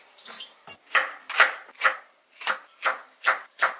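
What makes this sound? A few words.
water tap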